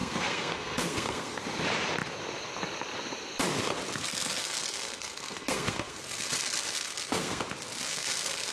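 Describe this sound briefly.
Primed Pyro Joker's Wild 1.3G consumer firework cake firing.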